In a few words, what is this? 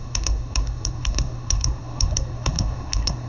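keyboard switch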